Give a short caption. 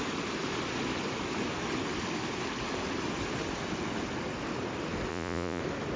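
Rushing river water with wind buffeting the microphone.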